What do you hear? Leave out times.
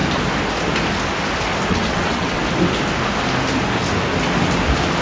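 Steady rain falling, an even hiss with a few sharper drop hits.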